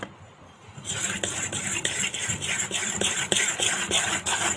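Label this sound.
spoon stirring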